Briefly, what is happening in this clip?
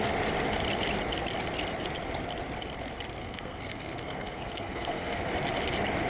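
Water rushing past a GoPro's waterproof housing as it is towed underwater on a fishing dredge, with the low hum of the boat's engines and propellers carried through the water.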